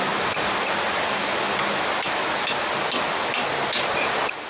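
Hammer tapping a chisel into a truck hub's grease seal to cut it out: a couple of light taps, then five sharp strikes about two a second, starting about two seconds in.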